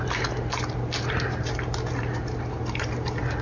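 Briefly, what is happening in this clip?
A husky licking and smacking at whipped cream in a paper cup: faint, irregular wet mouth clicks, over a low steady hum.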